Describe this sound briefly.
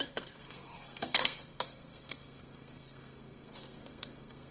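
Ceiling fan's metal canopy and mounting hardware clinking and clicking as they are fitted up against the ceiling bracket by hand: scattered sharp clicks and knocks.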